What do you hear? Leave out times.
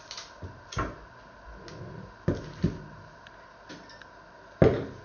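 Kitchen containers (a glass jar, a plastic tub, a tin) being picked up and set down on a wooden worktop: a handful of separate knocks and clatters.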